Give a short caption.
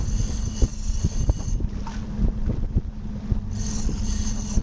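Sportfishing boat's engine running steadily, with wind buffeting the microphone.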